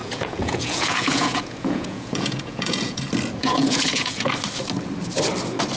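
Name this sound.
applause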